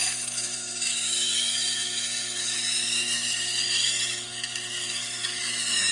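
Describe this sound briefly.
Chef's knife, clamped in a jig, being ground on the turning water stone of a Tormek T8 wet grinder: a rough, scraping hiss of steel on stone that swells and eases as the blade is worked, over the steady hum of the grinder's motor.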